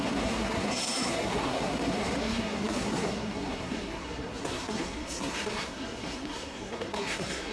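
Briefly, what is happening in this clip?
An EF510 electric locomotive hauling a freight train past at speed.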